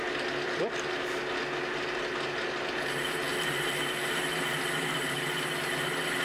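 Metal lathe running steadily with a shaft spinning in the chuck and the cutting tool working on its end, a steady machine hum. There is one short knock just under a second in, and a thin high whine joins about three seconds in.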